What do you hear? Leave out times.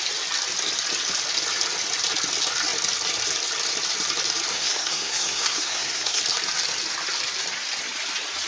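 Water pouring from a pipe spout into a stone channel: a steady gushing splash that grows louder.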